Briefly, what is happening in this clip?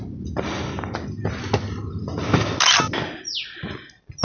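Footsteps scuffing and crunching on rock and gravel.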